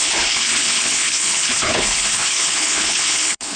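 Two ribeye steaks searing in a very hot frying pan, a steady sizzle, with a single light knock about halfway through. The sizzle cuts out for an instant near the end and comes back a little quieter.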